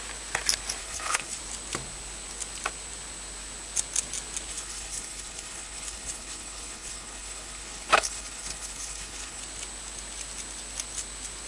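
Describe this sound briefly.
Long-eared hedgehog eating mealworms from a dish: irregular small crisp clicks and crunches of chewing, with a few louder sharp clicks now and then.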